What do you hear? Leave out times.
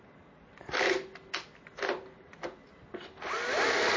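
Cordless drill-driver with a socket unscrewing a bolt: a few clicks as the socket is fitted.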